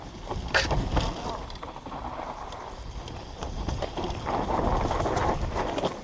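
Mountain bike descending a dirt trail: tyres rolling over dirt and small stones, with wind buffeting the camera microphone and a few sharp knocks and rattles from the bike about half a second in.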